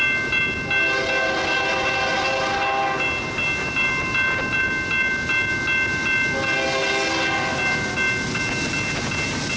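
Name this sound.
train horn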